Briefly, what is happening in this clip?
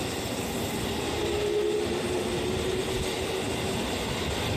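A JR 313-series electric multiple unit departs and accelerates past, its traction-motor inverter whine climbing slowly in pitch over a rumble of wheels on rail. The rumble swells as the cars pass.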